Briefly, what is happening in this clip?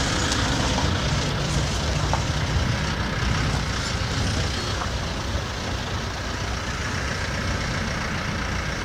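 Safari jeep engine idling steadily nearby, a continuous low rumble with a constant hiss above it.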